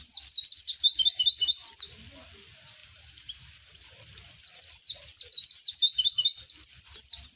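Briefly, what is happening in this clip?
A white-eye (pleci) singing long phrases of rapid, high twittering notes, one after another with short pauses between.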